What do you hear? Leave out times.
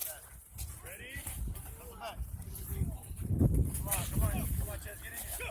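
Voices calling out across an open field, too far off for words to be made out, with wind rumbling on the microphone.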